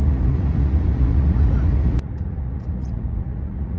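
Road and engine noise inside a moving car at motorway speed, a steady low rumble with a faint steady hum. About two seconds in it cuts off suddenly to a quieter rumble.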